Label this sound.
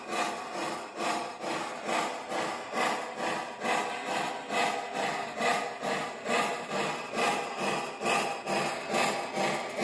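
model train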